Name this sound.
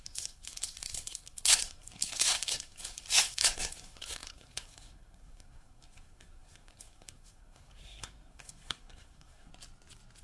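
card pack wrapper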